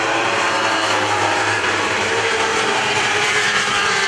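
Several Lightning Sprint race cars, each powered by a 1,000cc motorcycle engine, running at speed around a dirt oval: a steady, even engine drone.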